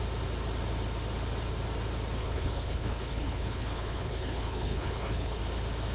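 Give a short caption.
1992 Toyota 4Runner engine idling steadily with the air conditioning switched on, its A/C system being charged with R-134a refrigerant from a can on the low-side line.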